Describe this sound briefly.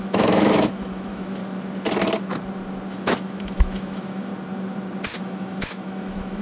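MIG welder laying a string of short tack welds on thin sheet-steel floor and flange pieces: brief crackling bursts at irregular intervals.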